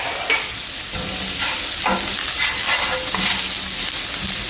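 Minced garlic sizzling in hot oil in a nonstick frying pan, stirred with a wooden spatula that scrapes and knocks against the pan a few times.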